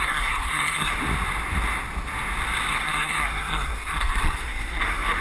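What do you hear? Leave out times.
Steady wind rush and road noise picked up by a camera on a moving bicycle, with a low rumble and the hiss of tyres and passing street traffic.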